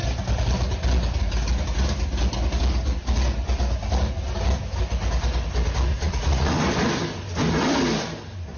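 Ford 427 small-block V8 running loud and rough-edged, revved up and back down about seven seconds in.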